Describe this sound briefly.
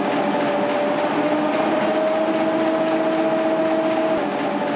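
Newspaper web printing press running.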